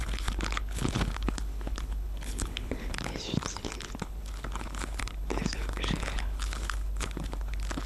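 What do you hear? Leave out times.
Clear plastic zip-lock bag stuffed with white paper scraps, squeezed and crinkled between the fingers: a continuous run of irregular crackles and crinkles.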